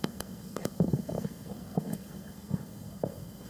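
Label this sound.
knocks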